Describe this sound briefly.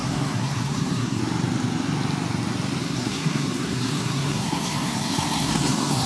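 Steady low rumble of a distant engine under outdoor ambience.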